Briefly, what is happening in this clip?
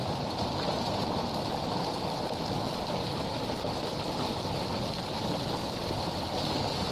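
Hailstorm: a steady, dense patter of small hailstones striking brick patio pavers and the lawn, made up of countless fine ticks.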